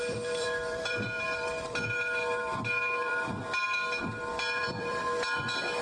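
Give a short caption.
Steam locomotive sounds: a steady chime whistle over an even beat of exhaust chuffs.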